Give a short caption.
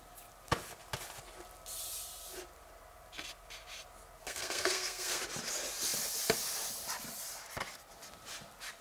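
Pasted paper backscene being rubbed and smoothed against a wall by hand: a faint rubbing and rustling of paper.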